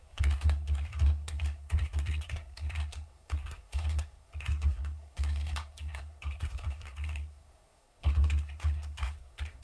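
Typing on a computer keyboard in quick runs of keystrokes, each click carrying a low thud, with a brief pause about seven and a half seconds in.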